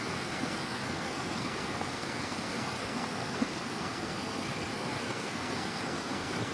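Water of a small river rushing steadily, with one brief tap a little past the middle.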